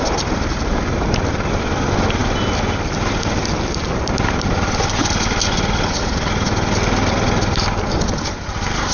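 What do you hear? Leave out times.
Motorcycle riding at low speed along a rough, slippery dirt road: a steady engine and road rumble with scattered clicks and knocks from the bumpy surface.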